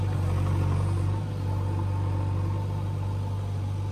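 Diesel engine of a JCB backhoe loader running steadily at idle close by, a low drone.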